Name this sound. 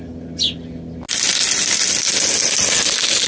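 frying food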